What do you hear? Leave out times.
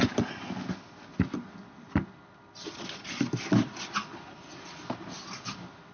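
A cardboard shipping case being opened and unpacked by hand: a string of knocks, taps and scrapes of cardboard and boxes being handled.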